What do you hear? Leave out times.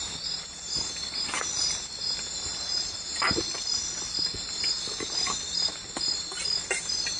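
Rainforest insects chirring steadily in a high, pulsing band, with a few scattered sharp knocks and clicks.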